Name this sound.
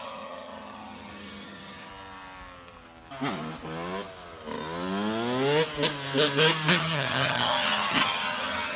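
dirt bike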